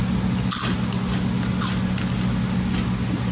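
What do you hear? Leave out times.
A person biting into and chewing Cheddar Jalapeño Crunchy Cheetos: a few crisp crunches.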